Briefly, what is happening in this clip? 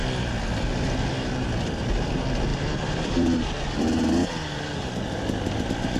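KTM 300 two-stroke dirt bike engine running under load while riding a trail, revving up and down with the throttle.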